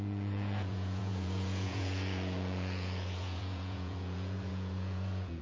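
Polaris RZR 800 side-by-side's twin-cylinder engine running at a steady pitch while driving on dirt, with a small step in pitch about half a second in and a brief dip near the end.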